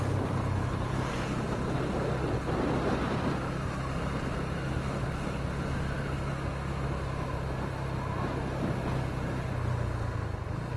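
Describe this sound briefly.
Motorcycle engine running steadily under way, with wind rushing over the microphone.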